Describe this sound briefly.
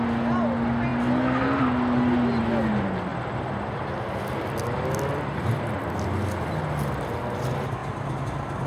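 Honda S2000's four-cylinder engine under hard acceleration on a cone course.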